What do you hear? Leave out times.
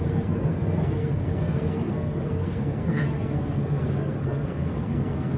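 A city bus driving along a street, heard from inside the passenger cabin.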